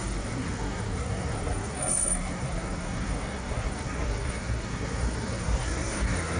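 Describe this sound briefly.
Street traffic: car engines running and cars driving past, a steady low hum of road noise.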